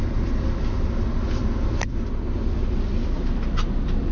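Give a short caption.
Scania truck's diesel engine idling steadily, heard from inside the cab.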